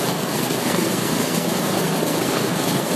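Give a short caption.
Vintage radial aircraft engine on a test stand, just started and running steadily as it turns a two-blade propeller.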